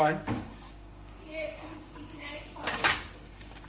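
Kitchen prep clatter: a few sharp knocks of a chef's knife and hands on a wooden cutting board as cut vegetables are gathered up. A brief loud voice sound at the start and faint talk in the background.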